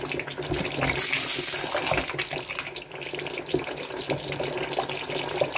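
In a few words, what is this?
boiling stew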